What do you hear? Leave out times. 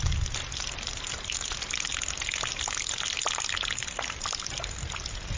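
Tabletop pot fountain running: water pouring from a tilted jug into a small bowl and trickling down into the basin, a steady light splash and patter with many small drips. A few low rumbles come and go underneath.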